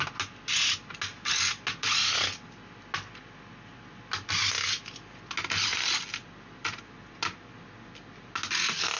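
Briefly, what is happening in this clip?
Corded electric screwdriver backing screws out of the plastic base of a Dell Inspiron N5110 laptop, with the screws handled and dropped as they come free.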